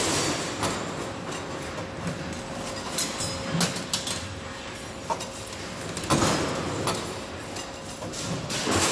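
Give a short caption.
AIM AFM-3D16T 3-D CNC wire bending machine running.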